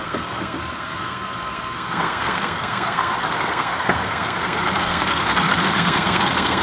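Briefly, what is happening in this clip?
Ryko Soft Gloss Maxx soft-cloth car wash running over a car: spinning brushes and water spray make a steady hiss, over a constant machine whine.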